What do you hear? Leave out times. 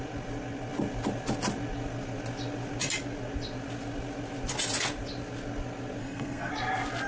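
A cleaver knocks now and then on a thick wooden chopping block as bitter gourd (ampalaya) is cut.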